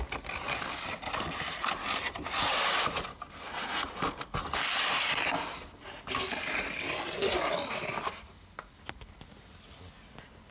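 Cardboard and clear plastic toy packaging being opened and pulled apart by hand: rubbing and scraping in surges, with a sharp click about one and a half seconds in. The handling grows quieter over the last couple of seconds.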